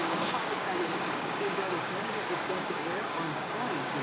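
Low, indistinct talking over the steady noise of a car's cabin while the car sits in stopped traffic, with a brief hiss just after the start.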